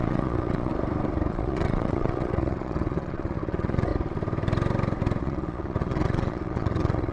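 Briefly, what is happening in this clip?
Trailmaster MB200 minibike's small single-cylinder four-stroke engine running steadily as it rides along, with scattered clicks and knocks.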